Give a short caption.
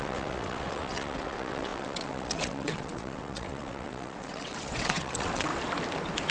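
Wind buffeting the microphone in a snowstorm, a steady rumble and hiss, with the sea's surf underneath.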